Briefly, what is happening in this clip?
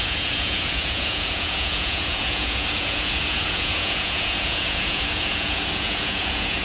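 Steady mechanical hum and hiss from the workshop.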